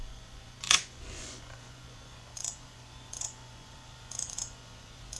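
Computer mouse clicks: one sharper click about half a second in, then several light double clicks, over a low steady hum.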